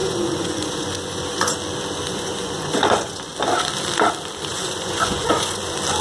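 Okra and onion pieces sizzling in a little oil in a nonstick frying pan, with a few sharp scrapes and knocks of a spatula against the pan as they are stirred, the clearest about three and four seconds in.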